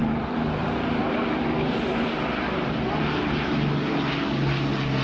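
Avro Lancaster's four Rolls-Royce Merlin piston engines droning loudly as the bomber passes low overhead, several propeller-engine tones beating against each other, with a deeper note coming up strongly near the end.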